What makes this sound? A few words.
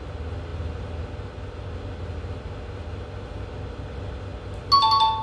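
app chime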